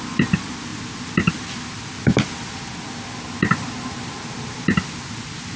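Five computer mouse clicks about a second apart, each a quick press-and-release double tick, over faint room hiss.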